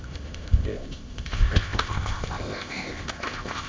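Wind rumbling on the microphone over open water, with a few light clicks near the middle.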